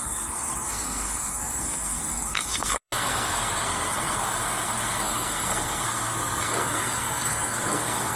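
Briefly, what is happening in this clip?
Crickets chirring in a steady, high-pitched trill, with a few sharp clicks.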